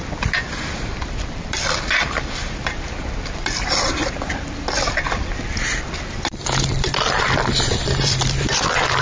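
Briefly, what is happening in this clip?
A metal ladle stirring in a cooking pot, with scattered clinks, knocks and scrapes against the pot.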